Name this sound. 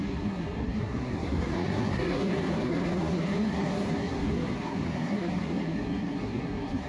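race car engine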